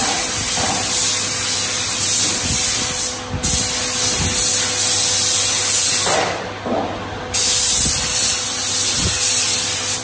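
Compressed-air spray gun hissing as it sprays a glossy finish onto solid wood, cutting out briefly three times as the trigger is released.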